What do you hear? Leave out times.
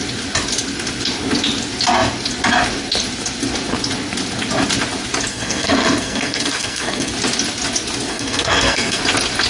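Eggs sizzling in oil in a frying pan, with a cooking utensil knocking and scraping against the pan several times.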